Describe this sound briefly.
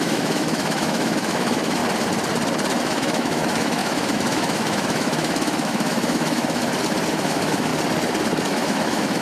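UH-60 Black Hawk helicopter running at close range: a steady, rapid chop from the main rotor over the drone of its twin turboshaft engines.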